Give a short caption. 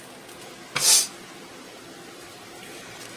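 Cards being handled and laid on a cloth-covered table.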